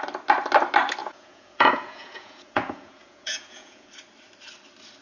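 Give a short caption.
Kitchen handling sounds: clatter and knocks of a wooden cutting board and a metal loaf tin on a marble counter, and a knife scraping around the inside of the tin to loosen a baked banana oat bread.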